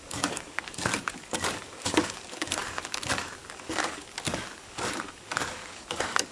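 Footsteps crunching on a thin layer of snow over a wooden boardwalk, at an even walking pace of about two steps a second.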